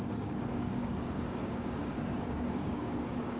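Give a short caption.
Crickets trilling steadily at night, with a steady low hum underneath.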